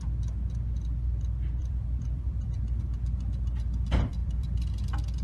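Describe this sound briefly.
A Siamese cat lapping water from a glass tank: a string of small, irregular wet clicks, with two brief splashy patches, over a steady low hum.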